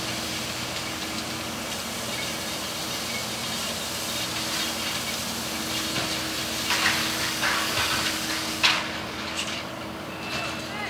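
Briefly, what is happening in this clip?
Roadside crash-scene ambience: a vehicle engine runs with a steady hum over road noise.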